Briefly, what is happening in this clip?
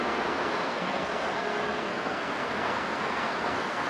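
A long freight train carrying lorries on rail wagons runs past close by, its wheels rumbling and clacking over the rail joints.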